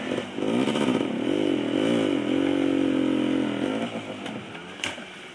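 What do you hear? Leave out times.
Small moped engines revving and labouring through mud and water, their pitch wavering up and down.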